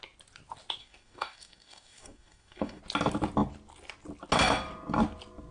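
Close-up sounds of eating by hand: crisp food being broken apart and handled, with faint crackles and clicks at first. From about three seconds in the sounds get louder, with a sharp crunch or smack about halfway through.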